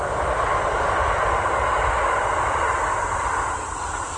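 Steady outdoor rushing noise with a fluttering low rumble, wind buffeting the microphone. It swells slightly around the middle and eases near the end.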